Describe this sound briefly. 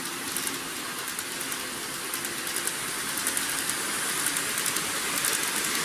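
N gauge model trains running along the layout track.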